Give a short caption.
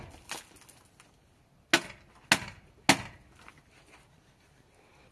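A hand hammer striking a hollow concrete block wall, chipping out a slot in the blockwork.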